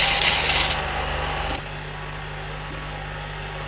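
Steady hiss for nearly two seconds that then cuts off, leaving a faint low hum: background noise of an old tape recording between sound cues.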